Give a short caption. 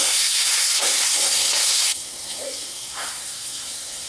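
Onion, capsicum and chillies frying in hot oil in a non-stick kadai, sizzling steadily.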